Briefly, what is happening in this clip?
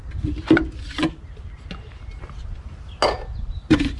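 Black plastic end cap of a document-tube toolbox being taken off and fitted back on: plastic rubbing and scraping against the tube.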